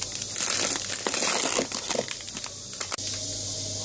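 Plastic bags crinkling as a plastic-tube freeze pop is pulled out from among them, a rapid crackling that lasts about two seconds, followed by a few light clicks.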